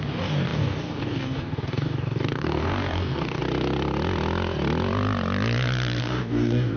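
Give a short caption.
Enduro dirt-bike engines revving, the pitch rising and falling again and again as they accelerate and shift gears.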